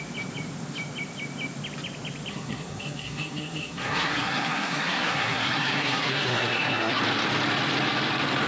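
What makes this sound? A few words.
bird, car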